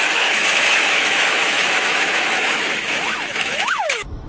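Loud, steady grinding hiss of metal scraping along the road as a crashed car slides, showering sparks, with two short squeals near the end. It cuts off suddenly a little after three and a half seconds in, replaced by the low rumble of a car driving on a highway.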